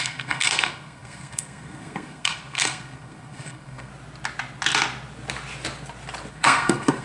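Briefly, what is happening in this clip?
Plastic housing parts of a Dyson DC37 vacuum cleaner being handled and pressed into place.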